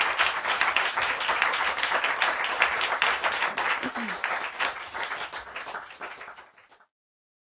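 A small audience applauding, many hands clapping, dying away and cutting to silence near the end.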